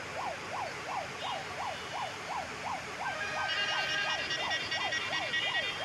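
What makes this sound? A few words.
siren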